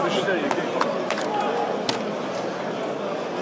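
Field sound of a rugby match in play: a steady wash of stadium noise with faint distant voices, and a few sharp knocks about a half, one and two seconds in.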